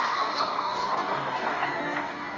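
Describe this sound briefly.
Radio-controlled model construction trucks at work, their small motors whining.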